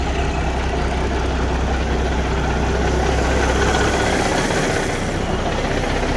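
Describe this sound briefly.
Cummins NTC400 inline-six diesel engine idling steadily with a low, even drone.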